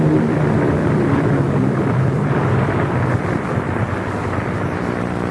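Propeller aircraft engines droning overhead: a steady, low pitched hum over a rushing noise, the sound of enemy bombers during an air raid.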